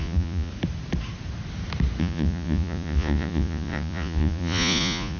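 Stylus tip tapping and sliding on a tablet's glass screen during handwriting: faint, scattered clicks, with one short hiss near the end.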